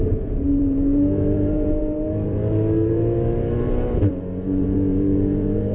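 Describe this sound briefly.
2014 Porsche Cayman S's flat-six engine with an aftermarket Borla exhaust, heard from inside the cabin under hard driving. The engine note climbs as it accelerates and drops as it lifts and changes gear, over and over.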